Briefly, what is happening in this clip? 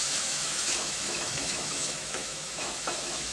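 Chopped onions with curry leaves sizzling in hot oil in a stainless steel kadai.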